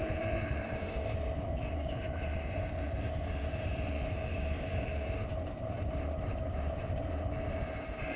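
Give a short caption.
Benchtop bandsaw running with a steady whine while its blade cuts a wooden board along a portrait outline.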